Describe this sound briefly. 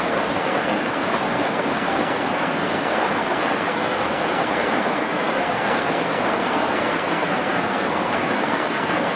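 Mountain stream rushing and splashing over rocks in a shallow rapid: a steady, even water noise.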